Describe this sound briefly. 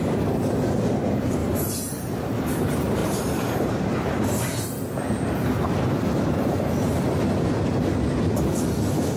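Double-stack intermodal train's well cars rolling past close by: a steady rumble of steel wheels on rail.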